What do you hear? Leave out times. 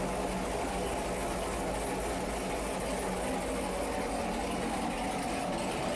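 Supercharged 6.2 L LT4 V8 of a C7 Corvette Z06, with a custom-grind cam and a Corsa axle-back exhaust, firing up with a brief flare.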